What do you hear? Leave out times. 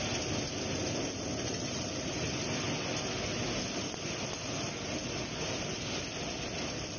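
Electric arc welding on an overhead butt joint in steel plate: the arc runs as a steady hiss.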